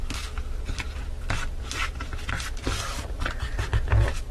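Hands smoothing and pressing a freshly glued sheet of paper flat onto a journal page, with soft paper rustles and swishes and a few light taps.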